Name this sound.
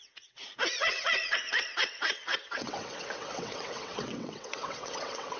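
laughter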